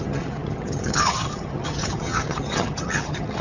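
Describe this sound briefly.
Close-up crunching and biting of small hard frozen sweets, many sharp crunches in quick succession.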